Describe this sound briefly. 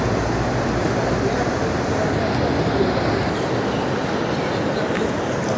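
Steady outdoor background noise, an even hiss with no single clear source, and a few faint high chirps.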